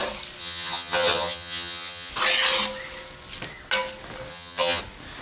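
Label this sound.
stirring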